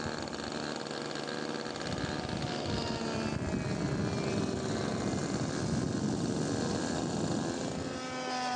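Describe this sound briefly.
A 70 mm, 10-blade electric ducted fan on a radio-controlled delta-wing jet model runs continuously in flight with a steady whine. Its pitch bends up and down a few times as the model passes and the throttle changes.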